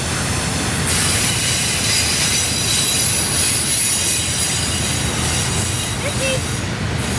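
Double-stack intermodal freight cars rolling past close by: a steady rumble of steel wheels on the rails, with a thin high-pitched flange squeal from the wheels on the curve.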